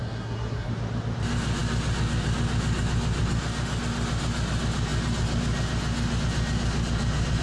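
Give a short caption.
Cruise ship's machinery heard on the open deck.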